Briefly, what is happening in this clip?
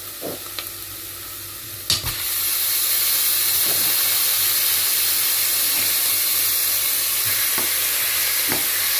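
Chopped onion and garlic sizzling in hot oil in a stainless steel pot, with a wooden spoon stirring and scraping and knocking now and then against the pot.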